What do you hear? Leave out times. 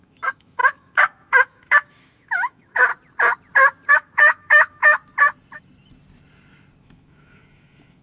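Turkey yelping.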